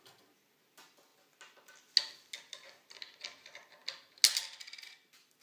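Irregular clicks and clatters of an African grey parrot handling small trick toys, a toy shopping cart and plastic pieces, on a tabletop, with two sharper clacks about two and a quarter and four seconds in.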